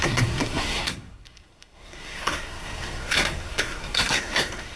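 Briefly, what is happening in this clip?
Ratchet wrench clicking in short runs as it tightens the brake caliper bolts.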